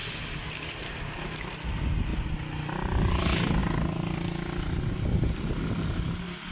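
Riding noise from a moving vehicle: wind buffeting the microphone over a low engine rumble. An engine note rises about two and a half seconds in and runs steadily for about four seconds, with a short rushing swell near the middle and another near the end.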